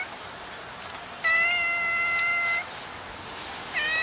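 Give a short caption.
Tabby-and-white cat meowing.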